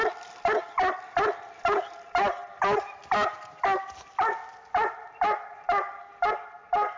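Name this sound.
dog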